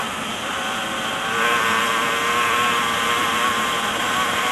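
Dirt bike engine running hard under way, getting louder about one and a half seconds in as the throttle opens further, then holding steady at high revs.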